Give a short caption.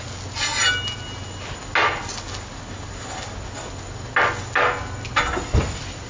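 Metal spatula clacking and scraping against a steel Blackstone griddle top as it works under the pancakes: a handful of sharp metallic clacks.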